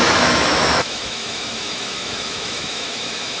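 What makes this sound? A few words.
jet engine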